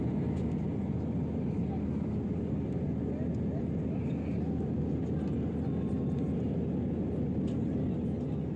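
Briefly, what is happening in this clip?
Steady, loud cabin noise of an Airbus A319 in the climb: a deep, even rumble of the jet engines and airflow, heard from a window seat.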